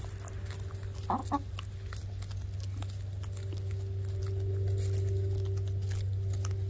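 Hens clucking softly as they forage, with one short louder cluck about a second in. Small clicks and rustles of pecking in dry straw and grass run through it, over a steady low hum.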